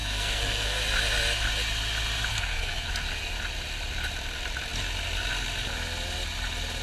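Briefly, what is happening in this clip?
BMW R1200GS's boxer-twin engine running on a gravel track under changing throttle, its pitch rising and falling through the ride, over wind and road noise, with a few sharp knocks.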